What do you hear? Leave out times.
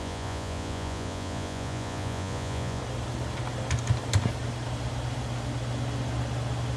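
A few scattered clicks of a computer keyboard and mouse over a steady low hum.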